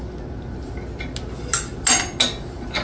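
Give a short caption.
Steel parts, bolts and an adjustable wrench clinking and knocking as a sweep is bolted onto an S-tine. The clicks are scattered and sharp.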